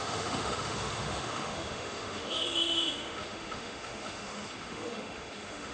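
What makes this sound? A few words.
vehicle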